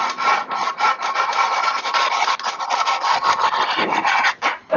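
Fine-toothed hand saw cutting through a green tree branch clamped in a vise, in quick, steady back-and-forth strokes. The strokes stop a second before the end as the cut goes through, followed by a few light knocks.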